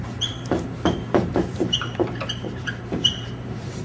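Dry-erase marker squeaking on a whiteboard as a word is written and underlined: a quick run of short squeaky strokes, the loudest near the end.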